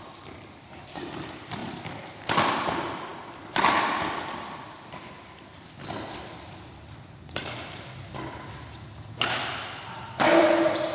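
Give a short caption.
Badminton rackets striking the shuttlecock in a fast rally.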